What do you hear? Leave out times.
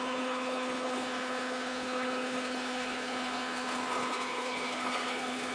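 Jet thickness planer running with a steady hum.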